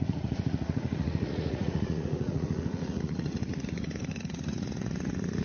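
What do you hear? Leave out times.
Motorcycle engine running steadily close by, with a fast, even pulsing.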